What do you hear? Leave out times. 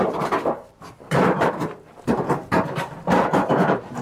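People talking, with occasional knocks and clinks of brick-and-mortar work.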